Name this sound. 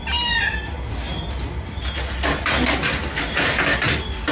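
cat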